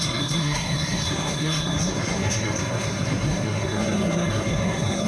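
Mini screw-type cold oil press (oil expeller) running, a steady motor and gear hum with faint regular ticking of about four a second in the first couple of seconds, and a short knock near the end.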